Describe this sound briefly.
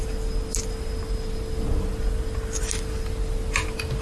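Computer keyboard clicking: three sharp, separate key presses.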